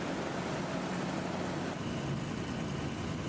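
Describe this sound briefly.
Idling engines of emergency vehicles: a steady low rumble.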